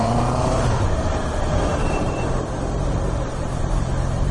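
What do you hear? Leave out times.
Honda CBR650R's inline-four engine idling steadily.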